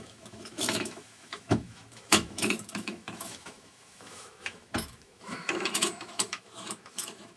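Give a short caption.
Hands working the fittings of a wall-mounted geothermal pump unit: irregular clicks, knocks and rubbing, with a few sharper knocks.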